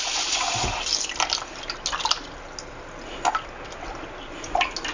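Kitchen tap running into a glass bowl of water in a stainless steel sink, shut off after a second or so. Then water splashes and drips as hands squeeze and knead wet wool yarn in the bowl to rinse out excess dye.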